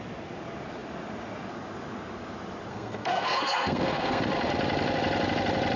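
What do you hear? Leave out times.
Low background noise with a few sharp clicks.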